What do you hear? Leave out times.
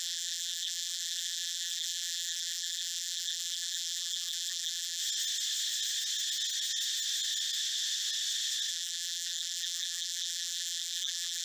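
Male cicada calling.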